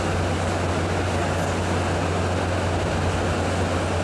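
Steady ventilation noise: a constant rush of air over a strong low hum, unchanging throughout.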